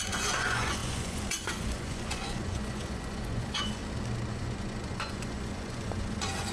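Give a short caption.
Beaten egg and cheese sizzling in square metal frames on a flat-top griddle.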